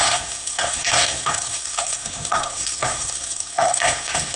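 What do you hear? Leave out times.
Sliced onions frying in hot oil in a clay pot.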